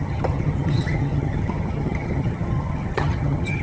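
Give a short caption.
Tennis balls struck and bouncing on a hard court.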